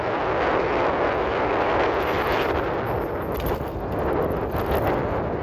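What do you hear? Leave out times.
Loud, steady wind rushing over a phone's microphone on an open electric ride at speed.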